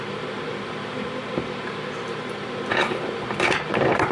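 Steady electrical hum, with a cluster of sharp clicks and rattles about three to four seconds in, as small hardware parts are handled and set in place.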